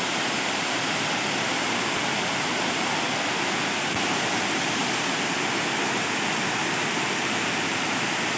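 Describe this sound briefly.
Large waterfall cascading over stepped rock ledges and plunging into a pool: a steady, unbroken rush of falling water.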